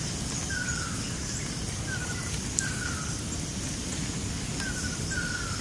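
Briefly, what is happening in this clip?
Forest ambience: a steady high insect drone.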